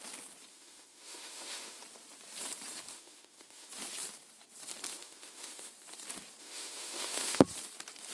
Walking through dry bushes